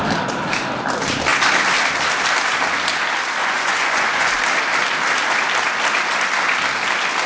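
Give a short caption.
Audience applauding.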